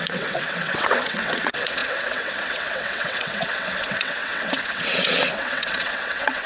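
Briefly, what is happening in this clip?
Scuba diver breathing through a regulator underwater.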